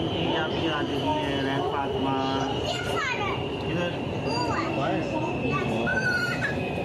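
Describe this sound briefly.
Inside a moving Lahore Orange Line metro carriage: a steady running rumble with a high electric whine that falls slowly in pitch, under children's squeals and voices.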